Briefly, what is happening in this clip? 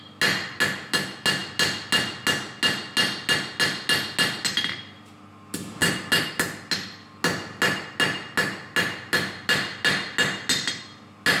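Hand hammer forging a hot steel knife blank on an anvil.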